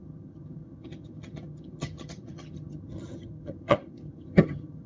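Kitchen items being handled and moved about on a granite countertop: light clicks and a brief rustle, then two sharp knocks about four and four and a half seconds in as things are set down.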